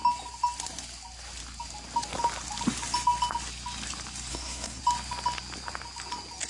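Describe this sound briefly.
Sheep bells clinking irregularly as a flock grazes in dry, ripe wheat, over a steady crackle and rustle of wheat stalks being pulled and chewed.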